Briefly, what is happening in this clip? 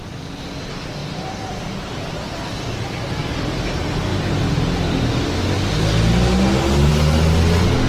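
A motor vehicle's engine passing close by, growing steadily louder.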